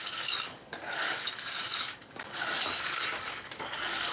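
Two metal spatula blades stirring and scooping a heap of small 3D-printed plastic pieces on a 3D printer build plate. The plastic bits rattle and clatter and the blades scrape on the plate, in a few bursts with short pauses between.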